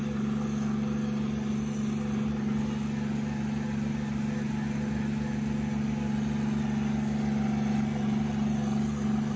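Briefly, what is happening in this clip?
John Deere tractor's diesel engine running steadily under way, heard from the driver's seat beside its straight vertical exhaust stack.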